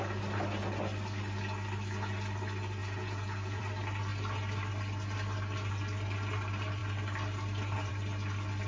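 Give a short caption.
Hoover Dynamic washing machine draining.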